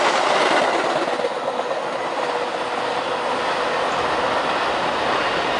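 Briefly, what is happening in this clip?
Metra commuter train passing at speed on the nearest track, its steel wheels running loudly over the rails.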